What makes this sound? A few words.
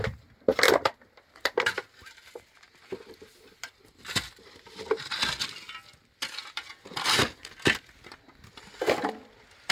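handling noise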